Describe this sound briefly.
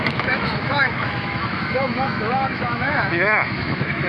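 Kawasaki V-twin ATV engine running steadily.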